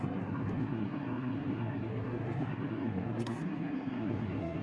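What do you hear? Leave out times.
Norfolk Southern diesel freight locomotives running as the train approaches.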